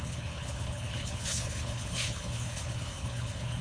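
Steady low hum of a research ship's engines and machinery, with two faint brief hisses about one and a half and two seconds in.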